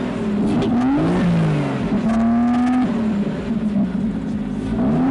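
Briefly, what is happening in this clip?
Jeep Cherokee 4.0-litre straight-six engine idling steadily just after being started.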